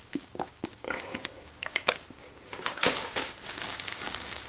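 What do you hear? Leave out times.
Plastic gloves crinkling and rustling in irregular crackles as gloved hands handle a plastic hair-dye applicator bottle.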